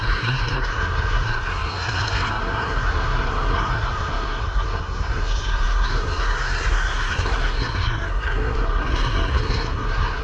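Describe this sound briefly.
Downhill skateboard wheels roaring on rough asphalt at racing speed, mixed with heavy wind buffeting on a helmet-mounted camera.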